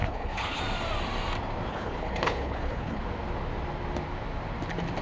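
Cordless power ratchet running for about a second, its motor pitch rising then falling as it spins out a bolt from the engine plate. Then a single sharp metallic click, and a few light clinks of parts being handled.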